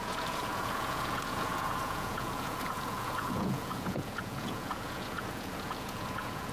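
Steady outdoor noise of wind under a thunderstorm, with scattered light ticks and a faint steady hum during the first half. Two short louder rushes come about three and four seconds in.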